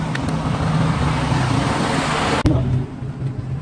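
Diesel engine of a truck-mounted crane running steadily, with a rushing hiss that builds and then stops abruptly about two and a half seconds in, where the engine sound also drops lower.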